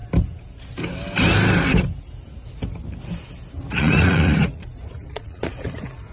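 Ryobi cordless drill running in two short bursts, about 2.5 seconds apart, as it drives two screws through a plastic wall mount into plywood. A few light knocks come between them.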